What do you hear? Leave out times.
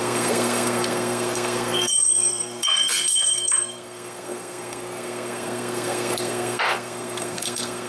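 Steel clinking against a bench vise.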